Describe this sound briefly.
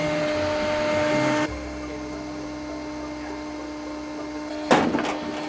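Bee vacuum running with a steady motor whine, sucking bees from the hive.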